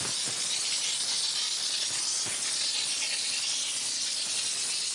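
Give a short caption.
Steady, unbroken hiss of a high-pressure steam jet from a 20-bar steam car washer's spray gun, played along a car's body panels.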